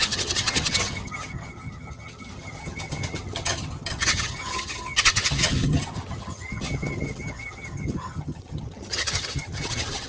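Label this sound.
pigeon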